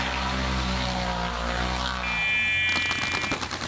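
A steady low drone with a slowly wavering pitch. About two seconds in, a high steady tone sounds for about a second. Near the end, a rapid volley of paintball marker shots breaks out, many sharp cracks a second.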